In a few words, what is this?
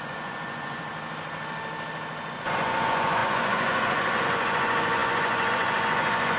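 generator engine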